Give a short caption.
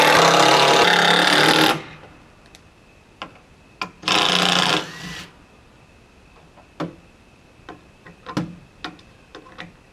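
Cordless drill driving screws through a plywood triangle gusset into a wooden post.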